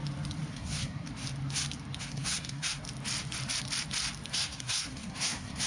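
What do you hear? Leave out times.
Carbonation hissing out in repeated spurts as the cap of a plastic bottle of kefir-fermented cider is eased open; the gas built up during refermentation in the bottle makes it foam up into the neck.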